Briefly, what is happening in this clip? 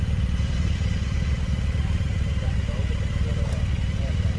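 BMW GS motorcycle's boxer-twin engine idling with a steady low rumble, with faint voices of people around it.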